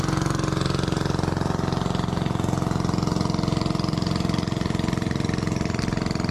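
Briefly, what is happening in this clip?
A small engine running steadily at an even pitch.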